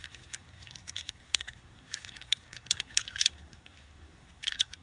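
Irregular small clicks and taps as a toy sanitation truck with a metal cab and plastic bin is handled and turned over in the hand, with a short run of clicks near the end.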